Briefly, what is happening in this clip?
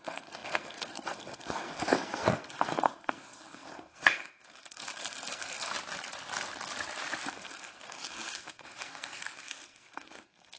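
Unboxing noises: a cardboard box slit open with a serrated pocket knife and handled, with scattered clicks and rustles.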